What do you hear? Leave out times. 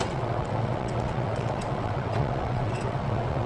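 Scattered small metal clicks and light taps from nuts and bolts being worked out by hand from a Snapper riding mower's clutch drive wheel.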